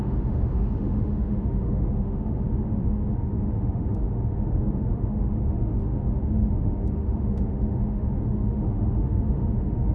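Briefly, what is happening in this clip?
Steady road and engine rumble heard from inside a car cruising on a highway.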